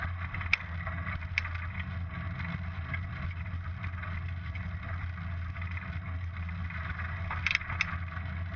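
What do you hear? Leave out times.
Steady rumble of wind and tyre noise from a bicycle on the move.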